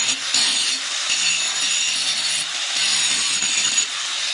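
A drill bit being ground in a powered drill-bit sharpener: a steady, gritty grinding hiss over a low motor hum that fades and returns.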